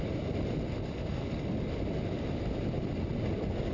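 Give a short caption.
Low, muffled rush of wind and sliding noise on the GoPro's microphone as the luge sled runs down the packed-snow track at about 30 to 40 km/h, steady throughout with small dips in level.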